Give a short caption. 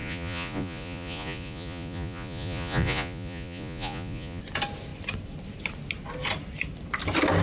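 Hotel room door being unlocked and opened.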